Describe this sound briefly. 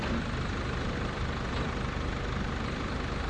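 Flatbed tow truck's engine idling steadily.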